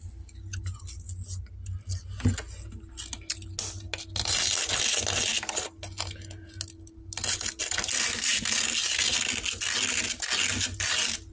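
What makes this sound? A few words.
frost scraping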